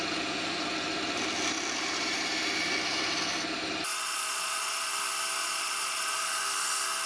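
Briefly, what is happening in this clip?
Bandsaw running loud and steady while cutting a small wooden spoon blank.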